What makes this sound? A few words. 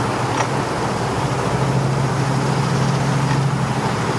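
engine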